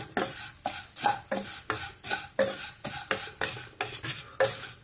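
Wooden spatula stirring dry, ghee-roasted vermicelli and cashews in a coated kadai, knocking and scraping against the pan about three times a second.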